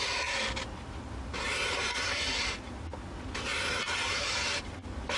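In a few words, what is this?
knife slicing paper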